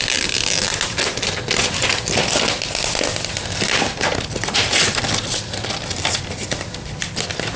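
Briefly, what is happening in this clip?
Release paper being peeled off the back of self-adhered FlexWrap NF flexible flashing.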